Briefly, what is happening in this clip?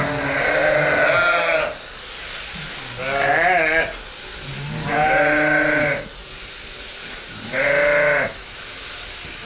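Sheep (ewes) bleating repeatedly: about eight long, wavering bleats from several animals, with short gaps between them.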